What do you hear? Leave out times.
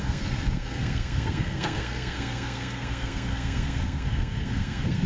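Sany SY75 mini excavator's diesel engine running steadily while the machine digs, with a few short knocks from its working parts.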